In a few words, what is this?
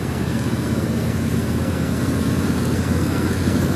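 trike engine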